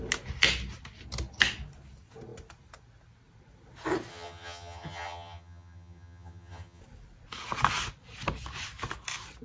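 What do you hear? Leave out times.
Paper-crafting handling sounds on a kraft-paper journal cover: rubbing and scraping strokes on paper and card, with light taps and thunks, coming in separate bursts.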